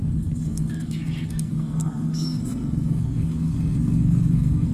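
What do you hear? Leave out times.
An engine running steadily with a low, even hum, with a few short bird chirps over it.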